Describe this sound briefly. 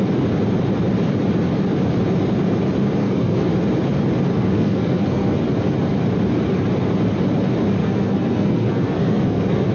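Cabin noise of an Embraer 190 airliner in its climb after takeoff, heard from a seat over the wing: its CF34 turbofan engines and the rush of air over the fuselage, steady and unchanging, with a low hum.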